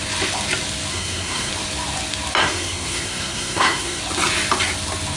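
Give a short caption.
A slotted metal spoon stirs and scrapes thick potato stuffing around a stainless steel kadhai over a low, steady frying hiss.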